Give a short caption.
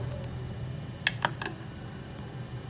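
A serving spoon clinking against a glass dish and a ceramic bowl while dishing out a yogurt dessert.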